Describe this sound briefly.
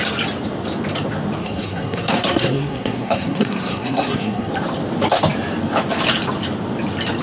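Water sloshing and dripping in a bucket as a hand works in it, with four sharper splashes.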